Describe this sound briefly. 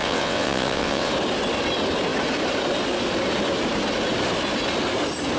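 Long freight train of tank cars and hoppers passing close by at speed: a loud, steady rolling noise of steel wheels on the rails with a steady ringing hum.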